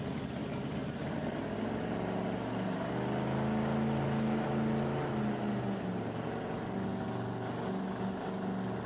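Motorboat engine running at speed, its pitch rising and falling back about halfway through, under a steady rush of wind and water.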